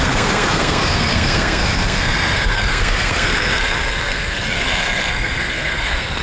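Wind rumbling on the microphone over small waves washing onto a sandy shore, the whole sound gradually fading.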